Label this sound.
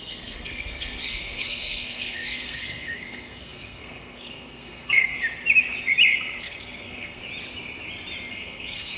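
bird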